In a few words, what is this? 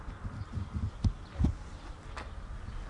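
wind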